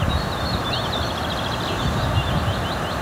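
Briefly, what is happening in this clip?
Small songbirds singing in quick trills and chirps over steady outdoor noise.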